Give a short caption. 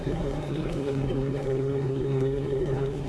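Tractor engine running at a steady, unchanging speed, heard from inside the cab while the tractor works in the field pulling a fertilizer spreader: a constant low drone with no change in pitch.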